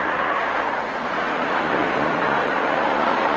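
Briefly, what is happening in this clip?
Road traffic passing on a wet road: a continuous hiss of tyres and engines.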